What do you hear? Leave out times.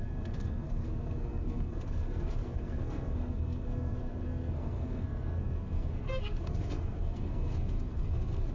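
Steady low rumble of a vehicle's engine and road noise, heard from inside the moving vehicle, with a faint steady whine over it for most of the time.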